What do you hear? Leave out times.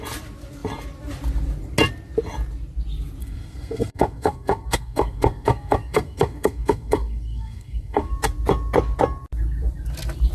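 Cleaver chopping on a wooden chopping board, mincing garlic.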